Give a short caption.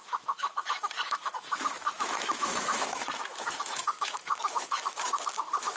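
Chukar partridges calling: a fast, continuous run of clucking 'chuk' notes.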